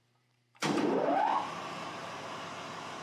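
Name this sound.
shaper motor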